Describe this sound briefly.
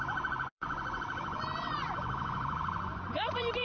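Police car siren sounding a fast, evenly repeating warble.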